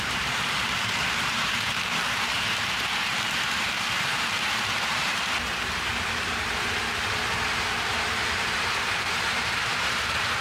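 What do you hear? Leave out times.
HO-scale model freight train rolling along sectional track on a wooden floor: a steady rattling hiss of many small wheels on rail, with the locomotive motors.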